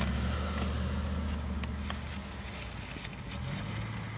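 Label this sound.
car engine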